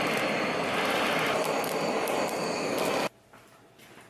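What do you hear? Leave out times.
Handheld butane torch on a gas canister burning steadily as its flame singes the hair off pork belly skin.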